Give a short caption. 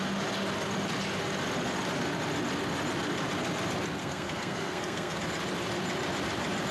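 Olive-oil mill machinery running: a steady mechanical din from the motors, conveyors and olive washer.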